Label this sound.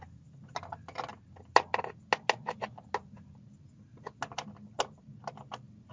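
hand tools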